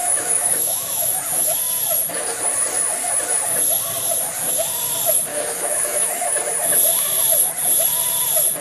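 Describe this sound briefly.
Stepper motors of a CNC-converted PM-25MV (BF20-type) milling machine driving the axes through a test program: a whine that rises and falls in pitch again and again as the axes speed up and slow down.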